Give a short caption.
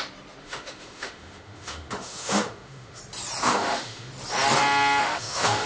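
Cordless drill driver sinking drywall screws through gypsum board into the ceiling framing.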